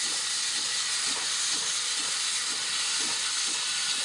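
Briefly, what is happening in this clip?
Steam tank locomotive working hard as it hauls a train of coaches past.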